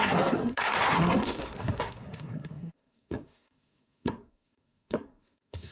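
A plastic Fisher-Price toy dump truck's bed is tipped up by its red lever, with a dense, rattling clatter lasting about three seconds. After that come four single knocks about a second apart as wooden blocks are set down on a table.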